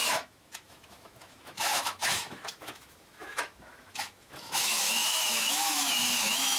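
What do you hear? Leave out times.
Handheld power drill boring a positive-stop hole in a wooden sled's angle guide.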